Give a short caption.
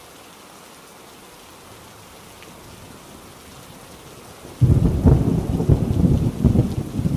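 Heavy rain drumming steadily on a tin roof, with thunder.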